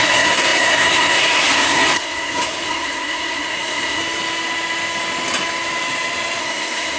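Electric hand mixer running steadily with its beaters whisking eggs and sugar in a bowl, a constant motor whine. The sound drops sharply in level about one and a half seconds in and then carries on at the same pitch, with a few light clicks of the beaters against the bowl.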